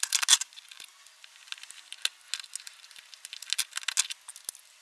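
Printed PLA plastic support material cracking and snapping as it is cut and pried away from a 3D-printed part with hand tools. A dense run of sharp clicks comes in the first half-second, then scattered single clicks follow.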